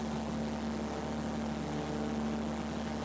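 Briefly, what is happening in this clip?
Propeller airplane's piston engine running steadily at high power during a takeoff, with a steady stack of engine and propeller tones.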